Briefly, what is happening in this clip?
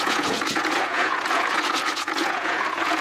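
Snail shells clacking and cracking as they are worked through.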